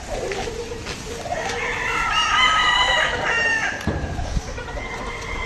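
Gamefowl rooster crowing once, one long crow about one and a half seconds in.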